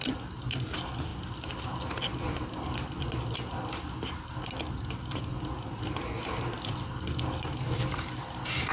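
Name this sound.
watch movement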